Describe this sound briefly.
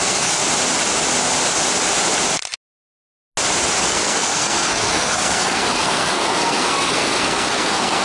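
Waterfall pouring into a rock plunge pool: a steady, loud rush of falling water.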